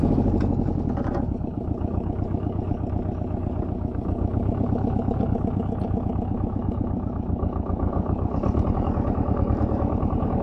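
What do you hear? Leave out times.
Single-cylinder petrol engine of a two-wheel walking tractor running while it pulls a tined cultivator through the soil.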